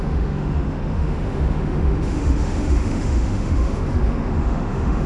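Steady street background noise through a phone microphone: an uneven low rumble with a hiss over it that turns brighter about one and a half seconds in.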